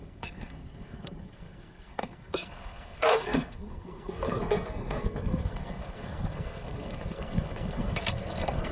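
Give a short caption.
A steel spatula stirring chunks of pork and potato in a metal cooking pot.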